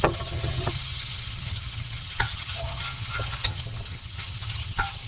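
Pieces of smoked pork fat sizzling as they begin to fry in a large aluminium cauldron, stirred with a wooden spatula. About five sharp knocks of the spatula against the pot, several ringing briefly.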